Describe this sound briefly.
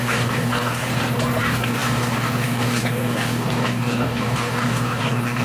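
Water swishing in a plastic gold pan as black-sand concentrate is swirled, over a steady motor hum.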